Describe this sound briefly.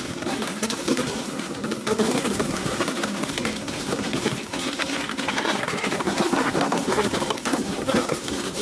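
Steel hardtail mountain bike rolling over rock and gravel.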